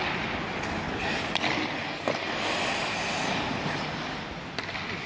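Ice hockey skate blades scraping and hissing on the ice, with a few sharp clacks of stick on puck, in a large empty ice rink.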